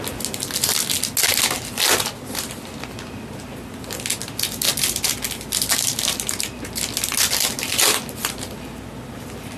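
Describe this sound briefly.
Foil trading-card pack wrappers being torn open and crinkled, in several bursts of sharp crackling with quieter stretches between.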